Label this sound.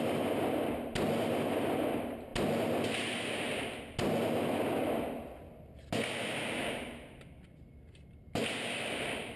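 pistol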